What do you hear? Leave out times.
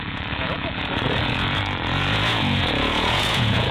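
Off-road motorcycle revving hard up a steep climb close by, its engine note rising and falling with the throttle, with a few sharp knocks along the way.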